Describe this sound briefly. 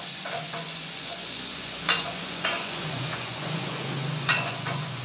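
Garlic sizzling in melted butter in a stainless steel pan with a steady hiss, while a wooden spatula stirs it, knocking against the pan in irregular ticks.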